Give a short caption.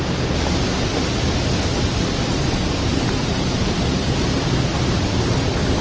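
A steady, even rushing noise, like a wind or water hiss, with a faint tick or two.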